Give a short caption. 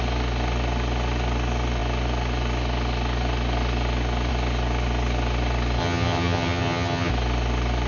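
A steady low hum with a buzz of many even overtones, unchanging throughout.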